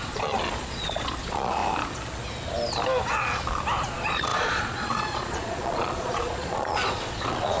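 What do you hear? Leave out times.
A mixed flock of waterbirds calling.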